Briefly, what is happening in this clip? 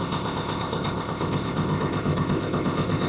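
EPS205 common rail injector test bench running a test: a steady machine hum from the bench's drive and high-pressure pump, with the injector firing in a fast, even ticking.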